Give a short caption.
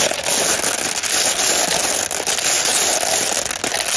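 Glass marbles clicking and clattering against each other in a dense, continuous rattle as a metal spoon stirs through a container full of them.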